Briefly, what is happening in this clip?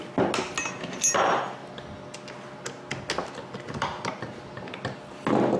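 Screwdriver clicking in the screws of a Makita hammer drill's aluminium gear housing, with scattered knocks as the drill body is shifted and turned on the wooden workbench.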